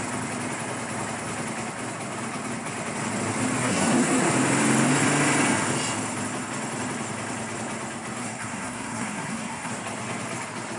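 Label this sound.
motorcycle engine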